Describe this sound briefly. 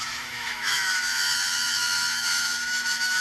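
High-speed pencil die grinder with a small burr grinding aluminum filler poured into the EGR passages of an Oldsmobile 350 cast-iron cylinder head.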